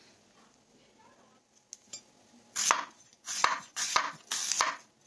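Kitchen knife slicing an onion on a wooden chopping board: four quick cuts, each a sharp knock of the blade on the board, in the second half after a quiet start.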